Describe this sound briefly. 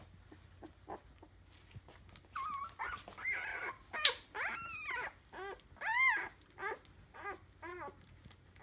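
Week-old Entlebucher Mountain Dog puppies whimpering and squealing in a string of short, high-pitched cries that rise and fall in pitch.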